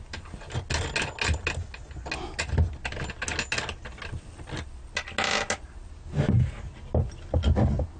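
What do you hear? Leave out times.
Small metal lamp hardware and wooden parts handled on a hard worktop: a string of irregular clicks, knocks and metallic clinks, among them a steel nut and washer set down on the bench.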